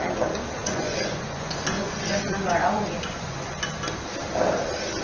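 Metal ladle stirring thick daliya (cracked wheat in milk) in a steel pot: steady scraping and sloshing, with a few sharp clinks of the ladle against the pot.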